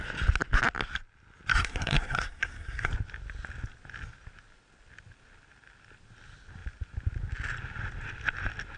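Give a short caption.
Handling noise from a body-mounted action camera, with wingsuit fabric and gear rubbing and knocking against its microphone in irregular scrapes and thumps.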